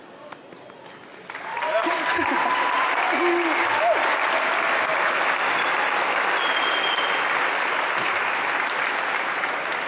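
A large audience applauding. The applause breaks out about one and a half seconds in after a brief hush, with a few voices calling out as it starts, then holds steady and slowly tapers toward the end.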